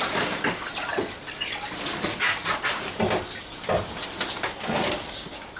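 Scattered light knocks and clicks at irregular intervals from hands working on a plastic IBC water tank and its fittings, a few with a short ringing tone.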